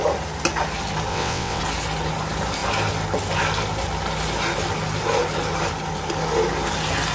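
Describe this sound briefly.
A metal spatula stirring and scraping thick beetroot halwa in a nonstick pan over a low, steady sizzle, with a few sharp clicks of the spatula against the pan.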